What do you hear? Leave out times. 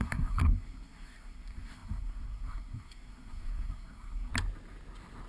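Skis running through deep powder snow, a low rumbling swish.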